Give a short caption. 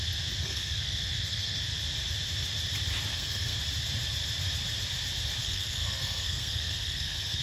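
Steady chorus of insects in the forest, a constant high-pitched drone that never lets up, over a low steady rumble.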